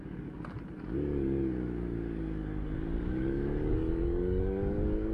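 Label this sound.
motorcycle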